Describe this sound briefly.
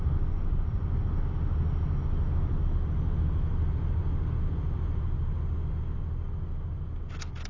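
Steady low rumble of a truck on the move, heard from inside the cab.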